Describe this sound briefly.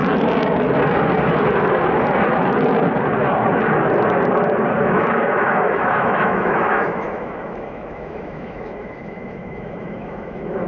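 Twin jet engines of USAF F-15 Eagle fighters, loud and continuous as a jet climbs away from a go-around and passes overhead.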